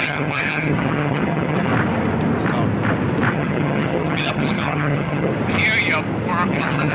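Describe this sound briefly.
Steady drone of bomber aircraft engines under repeated anti-aircraft flak bursts, with men's voices breaking in through the din.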